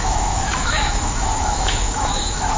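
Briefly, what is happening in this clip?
Bush ambience: a steady high-pitched insect drone.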